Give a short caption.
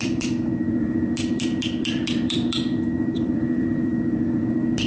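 Small hammer tapping a dent ball down inside an annealed brass brace tube to round it out, in four quick runs of light metallic taps with short pauses between. A steady low hum sits underneath.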